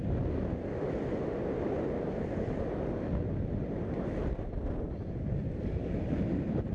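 Steady, loud wind rush buffeting a skater-worn action camera's microphone during fast speed skating on ice.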